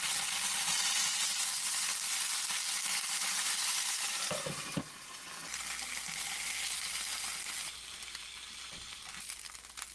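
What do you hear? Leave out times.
Tofu slices frying in hot oil in a nonstick frying pan.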